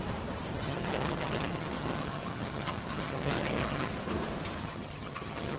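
Strong storm wind and heavy rain, a loud steady rushing noise with many crackles and small surges in level.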